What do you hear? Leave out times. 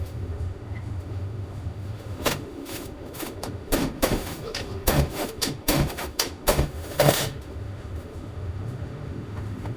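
Hammer blows on metal driving a new wheel bearing into a steering knuckle.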